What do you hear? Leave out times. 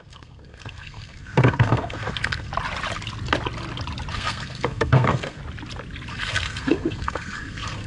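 Water being poured and splashed, with several sharp knocks scattered through it.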